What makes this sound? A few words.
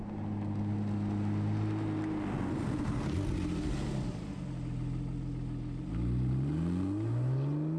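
car engine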